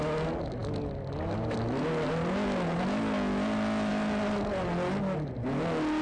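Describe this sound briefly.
Honda Civic autocross car's engine heard from inside its stripped cabin, revving up and falling back again and again as the driver accelerates, lifts and changes gear on a dirt track.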